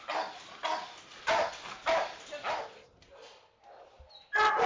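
A young shepherd-type dog barking in a kennel run, a little under two barks a second, falling silent about three seconds in. Near the end a louder, continuous din cuts in suddenly.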